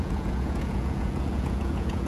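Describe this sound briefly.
Old farm tractor engines running at low speed as tractors drive past one after another, with a steady low rumble.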